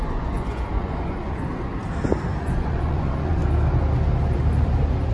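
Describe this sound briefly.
Running noise of a moving Amtrak San Joaquin passenger car heard from inside.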